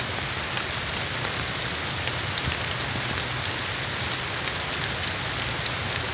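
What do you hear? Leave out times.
Light rain falling on vegetation: a steady, even hiss with scattered faint ticks of drops.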